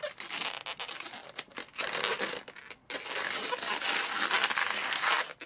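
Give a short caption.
Qualatex latex modelling balloons rubbing against each other and against the hands as they are twisted and locked into a poodle's neck and legs. The rubbing comes in dense bursts with several short breaks.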